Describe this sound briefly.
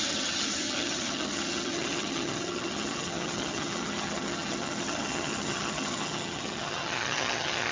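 Boeing 777's twin jet engines running at taxi power as it rolls past, a steady high whine over the rushing engine noise.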